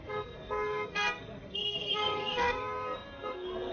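Car horn honking: a few short toots, then a longer blast of about a second, in a steady two-note tone.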